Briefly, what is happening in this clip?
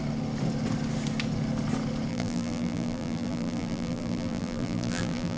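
A steady low hum at a few fixed pitches, with scattered faint clicks and ticks over it.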